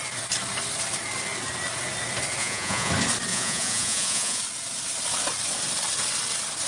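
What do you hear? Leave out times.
Shark Rotator upright vacuum running with a steady high hiss as it sucks up small hard debris from carpet. The bits crunch and rattle up through it in a constant stream of clicks.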